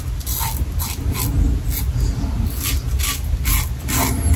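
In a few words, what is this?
safety razor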